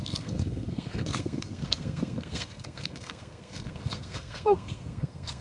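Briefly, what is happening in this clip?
A horse moving about right beside the microphone: soft hoof steps and scuffs on leaf-covered ground with close rustling, heard as irregular small clicks over a low rumble.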